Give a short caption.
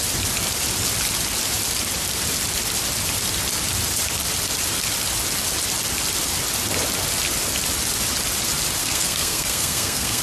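Thunderstorm: steady rain falling.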